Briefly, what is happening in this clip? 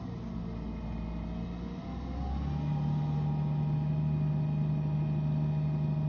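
Caterpillar 3126 inline-six turbo diesel running at steady speeds.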